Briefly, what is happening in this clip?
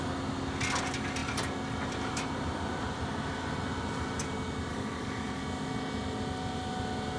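Amerideck motorcycle lift's motor running steadily, hauling a motorcycle up its tilting ramp into a pickup bed.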